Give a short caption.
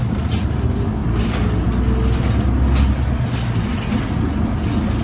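City bus engine idling, heard from inside the passenger cabin.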